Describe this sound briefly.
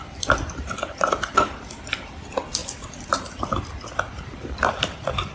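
Blue heeler puppy gnawing a hard deer antler: irregular sharp clicks and scrapes of teeth on antler, mixed with stretches of low, muffled rubbing and thumping.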